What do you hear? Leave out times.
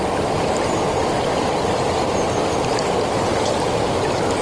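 Steady, muffled rush of fast-flowing river water, with a few faint ticks.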